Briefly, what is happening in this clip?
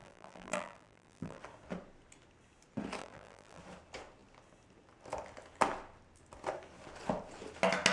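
Paper and plastic packaging rustling and crinkling as a taped mailer envelope is handled and cut open with scissors, in irregular bursts with scattered sharp clicks.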